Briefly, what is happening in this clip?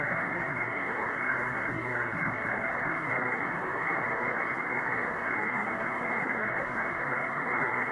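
Steady static and hiss from an SDRplay RSPduo software-defined receiver tuned to 1.930 MHz on the 160-metre ham band, the noise limited to a narrow voice band.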